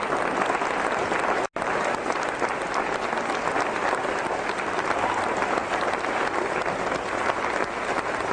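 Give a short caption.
Large audience applauding steadily.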